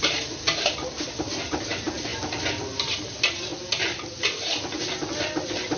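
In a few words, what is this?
wok stir-frying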